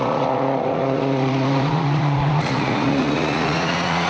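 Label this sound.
car engine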